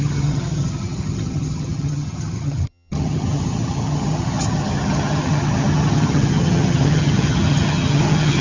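Steady low outdoor rumble, like distant road traffic, that cuts out completely for a moment about two and a half seconds in and grows a little louder in the second half.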